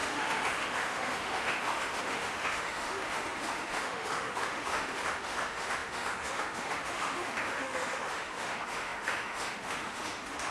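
Audience applauding; the dense clapping slowly thins and grows quieter toward the end, leaving more separate individual claps.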